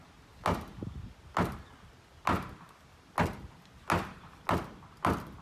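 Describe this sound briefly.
A shoe with a wine bottle stuck in it, struck heel-first against a wooden stair post over and over.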